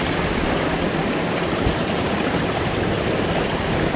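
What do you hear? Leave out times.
A small forest creek rushing steadily over rocks.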